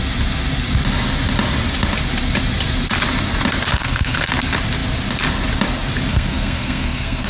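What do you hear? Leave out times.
Minced chicken and vegetables sizzling steadily in a frying pan.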